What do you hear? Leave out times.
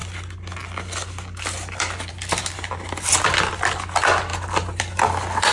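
Packaging being torn open and crumpled by hand: irregular crinkling and ripping.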